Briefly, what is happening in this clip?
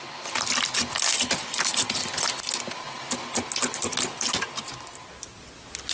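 Hands pressing, squishing and stretching slime, making runs of quick crackling and popping clicks.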